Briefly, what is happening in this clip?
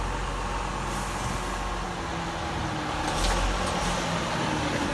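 Mercedes-Benz semi-trailer truck rolling slowly past at close range, its diesel engine running with a steady low rumble over tyre and road noise.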